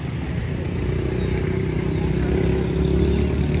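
A motorcycle engine running steadily close by, growing a little louder from about a second in, over a low rumble.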